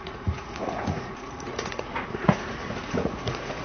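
Hands rummaging in a plastic mailer package: scattered soft crinkles and small clicks and taps, with a few sharper ticks around the middle.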